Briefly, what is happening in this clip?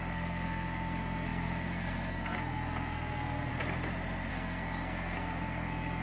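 Tractor engine running steadily while powering a John Deere 7 backhoe attachment, with a steady high whine over the engine note.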